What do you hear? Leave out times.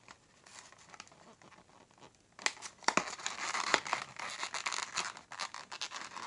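Clear plastic blister pack being peeled and torn off a cardboard toy-car card, crinkling and crackling with sharp clicks.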